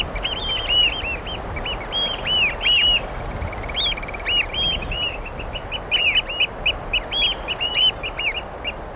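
Several Eurasian oystercatchers calling: a dense, continuous run of high, arched piping notes, many overlapping, over a steady background hiss.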